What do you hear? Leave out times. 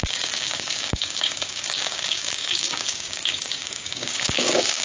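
Chopped onion sizzling as it fries in hot oil in an iron kadhai, with a spoon clicking and scraping against the pan as it is stirred.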